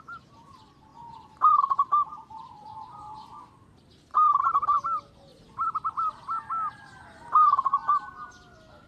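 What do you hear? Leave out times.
Zebra dove (perkutut) cooing.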